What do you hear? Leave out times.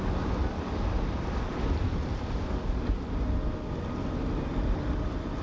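Flybridge motor yachts' inboard engines droning steadily as they run through rough inlet water, with waves and hull spray rushing and splashing. Wind buffets the microphone with a low rumble.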